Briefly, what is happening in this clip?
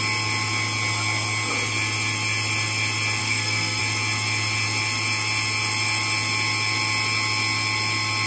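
Walter Helitronic Power 5-axis CNC tool grinder running.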